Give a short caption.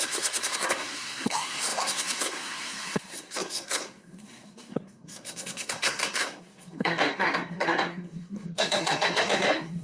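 Cordless impact driver driving screws into pine boards, in about seven short bursts of rapid hammering with pauses between.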